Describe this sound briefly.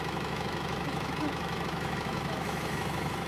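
A vehicle engine idling steadily.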